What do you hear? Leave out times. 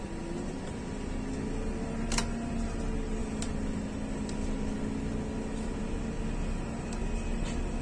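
Scania CityWide 12LF city bus with its compressed-natural-gas engine, heard from inside the passenger saloon while driving: a steady low rumble under an engine note that rises slowly as the bus picks up speed. There is a faint steady whine and scattered sharp rattles from the body.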